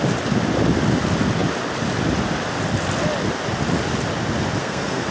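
Steady rush of floodwater flowing across open ground, mixed with wind buffeting the microphone in irregular gusts.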